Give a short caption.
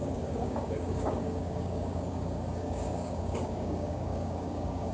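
Steady low hum of room background noise, with a few faint clicks.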